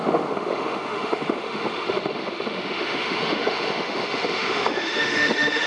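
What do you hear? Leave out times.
Japan Airlines Boeing 767-300ER on landing approach, its two turbofan jet engines passing low overhead.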